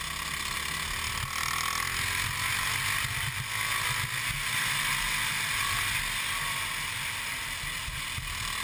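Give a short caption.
Modified 196cc GX200 single-cylinder four-stroke kart engine running hard under load, its revs climbing and dropping again and again as the kart laps the track.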